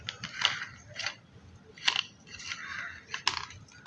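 A plastic pump-sprayer head being screwed onto a plastic bottle. It makes a few irregular scratchy clicks and scrapes of plastic on plastic.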